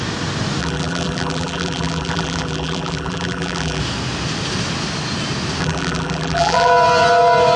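Pakistan Railways diesel locomotive approaching with a steady low rumble. About six seconds in, its horn sounds a loud chord of several notes, which shifts pitch near the end.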